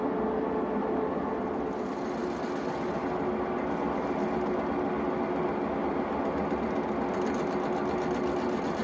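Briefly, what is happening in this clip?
Metal lathe running steadily, spinning a jet engine nozzle guide vane ring in its chuck while a tool bit deburrs the ring's edge.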